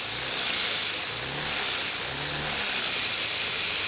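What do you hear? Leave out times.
LEGO vacuum engine running at high speed.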